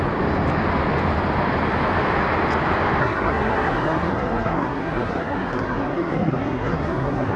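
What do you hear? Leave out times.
Jet airliner engines running at taxi power: a steady rush of jet noise.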